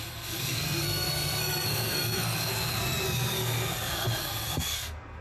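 Cordless drill spinning up and boring a pilot hole through a plastic plant saucer, its whine sinking slowly in pitch as the bit works. Two short knocks come near the end, and then the drill stops.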